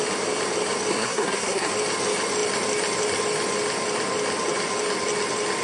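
Electric fan running steadily: an even rush of moving air with a steady hum under it.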